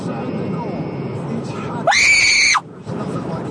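A woman's sudden, loud, shrill scream of fright lasting under a second, a little over one and a half seconds in, over the steady rumble of a moving car's cabin.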